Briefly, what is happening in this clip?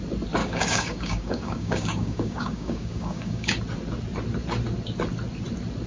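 Close-up eating of a Thai glass-noodle salad.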